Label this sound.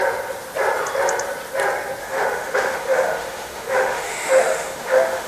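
dog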